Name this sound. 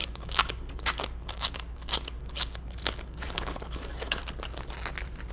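plastic wrap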